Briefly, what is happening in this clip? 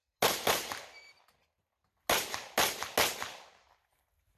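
Pistol shots.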